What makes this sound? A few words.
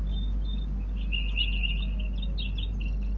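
bird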